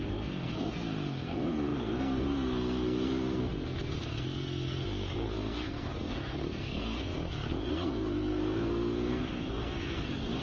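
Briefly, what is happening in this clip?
2024 KTM motocross bike's engine ridden hard around a dirt track, revving up and dropping off again and again through the lap, heard from the rider's helmet.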